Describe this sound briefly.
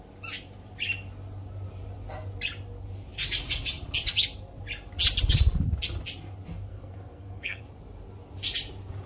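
Budgerigars chirping and squawking: many short, sharp calls in irregular clusters.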